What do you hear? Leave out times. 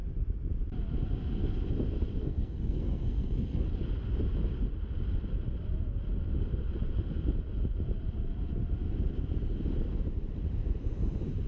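Wind rushing and buffeting against the microphone in paragliding flight, a loud, steady, low rumble with no letup.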